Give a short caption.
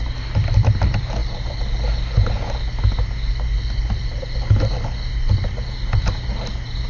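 Computer keyboard being typed on, irregular key clicks, over a steady low electrical hum and a thin high whine.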